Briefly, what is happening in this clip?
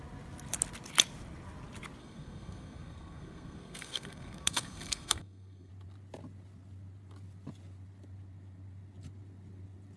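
Slime being squeezed, poked and stretched by hand, making many sharp sticky clicks and pops.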